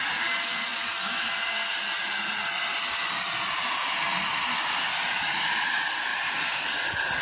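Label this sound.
paint sprayer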